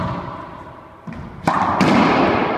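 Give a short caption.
Racquetball serve and rally: the ball cracking off racquets.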